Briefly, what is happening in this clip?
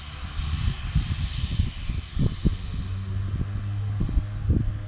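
A high-wing twin-turboprop's engines running loud and close on its departure.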